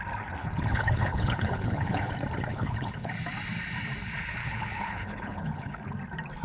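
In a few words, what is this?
scuba regulator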